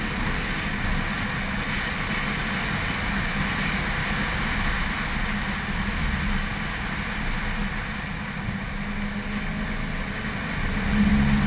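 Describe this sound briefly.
A car's engine running at track speed under a steady rush of wind and road noise, heard from a camera mounted on the car's rear deck.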